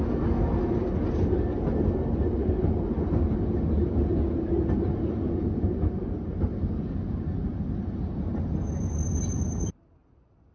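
Nagasaki streetcar running along its track, heard from inside the car: a steady rumble of wheels and motor. Near the end a thin high tone joins it, and then the sound cuts off suddenly.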